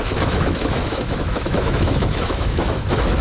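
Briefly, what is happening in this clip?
Wind buffeting the microphone over the rattling and jolting of a city bicycle ridden across rough grassy ground, with many small knocks throughout.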